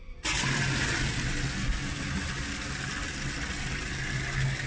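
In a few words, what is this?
water faucet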